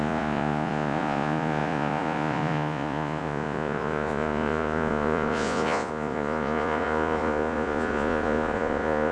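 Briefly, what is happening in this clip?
Light single-rotor helicopter flying low overhead, its rotor and engine running steadily.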